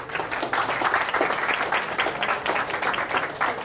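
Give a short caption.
Audience applauding.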